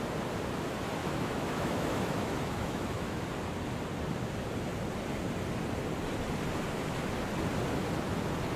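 Ocean surf: a steady wash of breaking waves that begins to fade out near the end.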